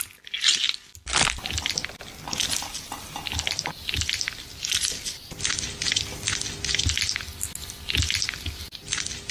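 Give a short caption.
Hands scrubbing a foam-lathered scalp: a dense, wet crackle and squish of shampoo bubbles.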